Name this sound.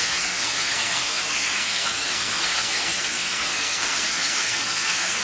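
fountain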